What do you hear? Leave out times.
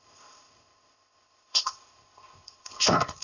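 A few short handling knocks and clicks with quiet between.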